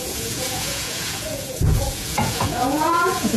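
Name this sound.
frying pan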